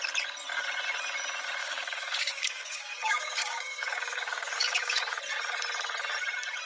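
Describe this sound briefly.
Scattered clicks and crackles of chopsticks and food being handled against dishes over a steady whining hum.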